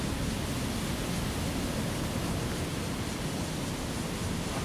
Cicadas sound, sound of the waves, In the parking lot
Zoom H2n MS+XY